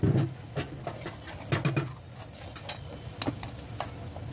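Slotted metal spatula stirring and scraping thick tomato masala in a metal pot, with a few knocks and clinks of the spatula against the pot: one loud one just after the start, a cluster near two seconds in, and single ones later.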